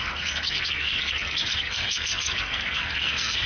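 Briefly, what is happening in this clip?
A flock of budgerigars chattering, a dense, continuous stream of rapid chirps and warbles.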